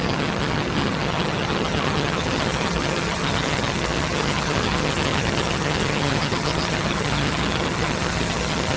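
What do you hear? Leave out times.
Steady rush of whitewater tumbling over rocks in a mountain stream.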